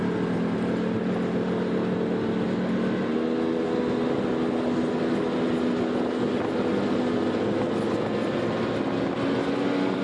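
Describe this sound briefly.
Engine of a vehicle towing a boat on a rope across snow, running steadily under load, its pitch stepping up and down a few times, over a steady rushing hiss.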